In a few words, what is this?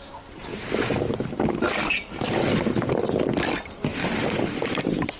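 chopping and sloshing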